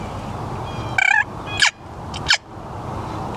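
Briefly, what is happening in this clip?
Wild turkey calling.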